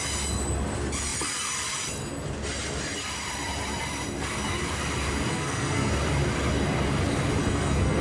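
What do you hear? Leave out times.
Union Pacific intermodal train's double-stack well cars rolling past, steel wheels squealing on the rail over a low rumble.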